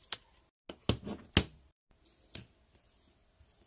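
Several short, sharp clicks and taps from handling sticker labels and a plastic slime tub, the loudest pair about one and a half seconds in.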